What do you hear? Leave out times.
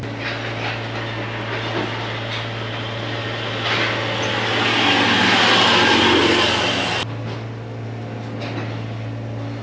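Street ambience with a steady low hum throughout.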